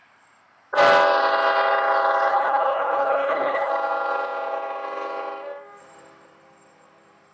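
Union Pacific diesel locomotive's multi-chime air horn sounding one long blast: it starts abruptly about half a second in, holds a steady chord for about five seconds and dies away. A faint rumble from the approaching freight train lies under it.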